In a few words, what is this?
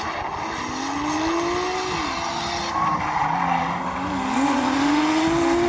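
race car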